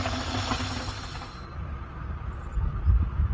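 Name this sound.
birds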